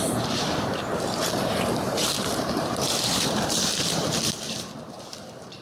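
Footsteps crunching through dry leaf litter, a run of crisp steps from about halfway in that fades out near the end, over a steady outdoor hiss.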